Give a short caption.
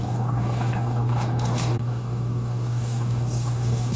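A pot of soup boiling on an electric cooktop: steady bubbling and crackling over a constant low hum.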